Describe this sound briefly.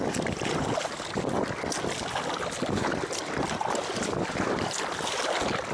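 Irregular rustling and scraping of clothing and gear against the inflatable packraft close to the microphone, many small crackles over a steady wind noise.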